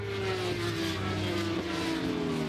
Silverstone Circuit, Towcester, United Kingdom - world endurance championship 2002 ... practice ...
fim world endurance championship 2002 ... practice ... one point stereo mic to minidisk ...
May 2002